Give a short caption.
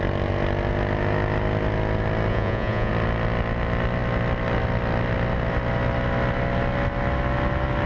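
Racing go-kart engine running flat out on track, its pitch climbing steadily on the straights and dropping each time the driver lifts off for a corner, a few times over.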